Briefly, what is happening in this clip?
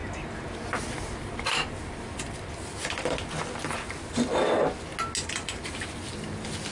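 Scattered small clicks and clinks of things being handled on a tabletop.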